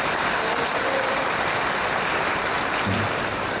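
Large audience applauding, a dense steady sound of many hands clapping that carries on until the speaker's voice comes back in at the very end.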